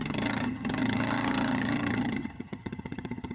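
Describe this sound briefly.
ATV engine running and revving as the quad is driven through deep mud, wheels spinning and throwing mud. A sharp knock comes just before a sudden change to a louder, steadier engine note that climbs in revs a couple of times.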